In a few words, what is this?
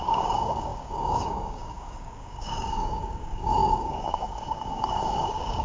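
dog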